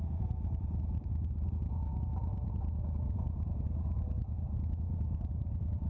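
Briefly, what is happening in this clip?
Cruiser motorcycle engine running steadily at cruising speed, a continuous low rumble, with other motorcycles in a riding group around it and a few faint rising and falling tones from engines changing speed.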